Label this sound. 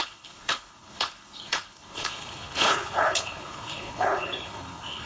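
hammer on anvil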